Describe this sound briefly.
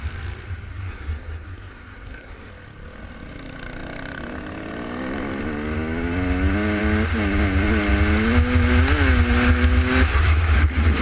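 Off-road vehicle engine revving up and down several times over a low rumble.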